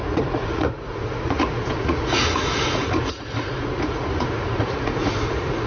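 A screwdriver clicking and knocking against the plastic parts and screws in the bottom of a dishwasher tub, with two sharper clicks in the first second and lighter ones after, and a short rustling hiss a little past two seconds in.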